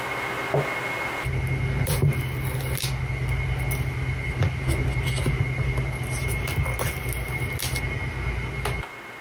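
Hands handling a sealed iPhone 13 Pro box and peeling off its paper pull-tab seal strip: a few sharp clicks and taps over a low rumble that starts about one and a half seconds in and stops near the end.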